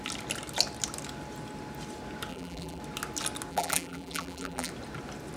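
Wire whisk clicking and scraping against a stainless steel bowl while whisking egg yolks, as cream is poured in a little at a time. The clicks come in irregular clusters, about half a second in and again around three and a half to four and a half seconds in, over a faint steady hum.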